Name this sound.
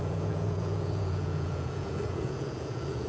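vehicle engine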